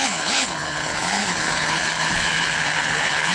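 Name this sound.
RC car engine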